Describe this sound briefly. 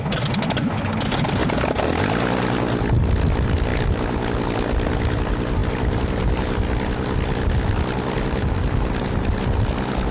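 Supermarine Seafire XVII's Rolls-Royce Griffon V12 engine being started: the propeller turns over with irregular pops and a brief whine.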